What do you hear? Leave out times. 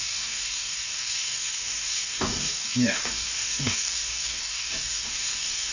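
A duck breast sizzling steadily as it fries in a non-stick pan, with a few brief, louder sounds over it.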